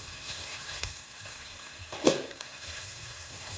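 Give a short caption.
Potato and cauliflower sizzling in a pot as they are stirred with a spatula, with the spatula scraping and clicking against the pot.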